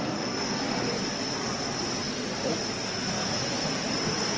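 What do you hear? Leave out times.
Thousands of plastic dominoes toppling in chains, a continuous dense clattering rush.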